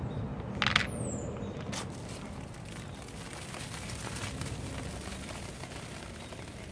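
Mentos dropped into a bottle of regular 7-Up, with a brief sharp clatter about half a second in. Then the soda foams up and sprays out of the bottle neck with a steady fizzing, crackling hiss.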